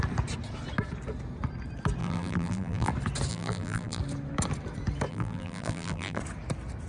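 Basketball bouncing on a concrete court: sharp single bounces at uneven spacing, roughly one a second.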